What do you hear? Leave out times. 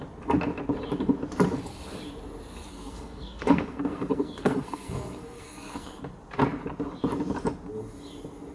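Brass beer hand pump being worked stroke by stroke.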